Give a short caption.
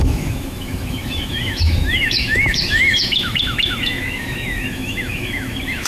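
Songbirds chirping.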